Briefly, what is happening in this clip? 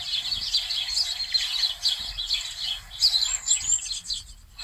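Many small birds chirping and twittering in a dense, continuous chorus of quick high notes, with an occasional higher sweeping whistle.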